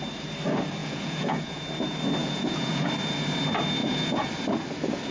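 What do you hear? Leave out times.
Queensland Railways C17 class 4-8-0 steam locomotive pulling away.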